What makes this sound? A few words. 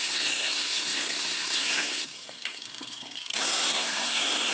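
power tool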